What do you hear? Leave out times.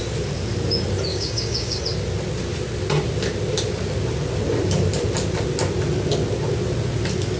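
Light clicks and taps of a small Phillips screwdriver and tiny screws being driven into a phone's frame.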